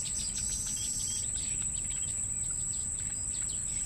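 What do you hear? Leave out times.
Reedbed ambience.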